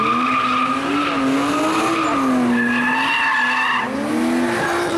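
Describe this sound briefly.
BMW rally cars drifting sideways through corners: engines revving up and down again and again.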